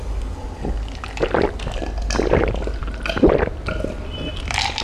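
Close-up gulping of iced cola from a glass jar: several swallows, about one a second.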